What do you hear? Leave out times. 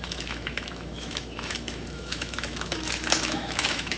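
Plastic bag crinkling in short, irregular crackles as it is twisted and tied closed.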